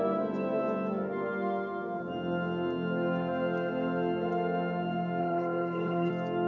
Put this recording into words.
A marching band accompanies the changing of the Royal guard at Amalienborg palace in Copenhagen. Tascam DR-100 with built in uni mics.